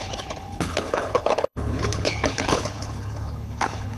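Skateboard on concrete: sharp clacks and knocks of the board, then, after a brief dropout in the sound, the steady low rumble of its wheels rolling over smooth concrete with a few more clacks and one sharp one near the end.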